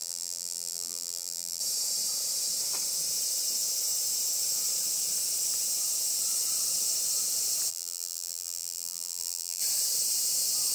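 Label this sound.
insects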